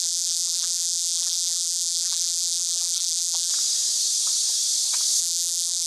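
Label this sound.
insects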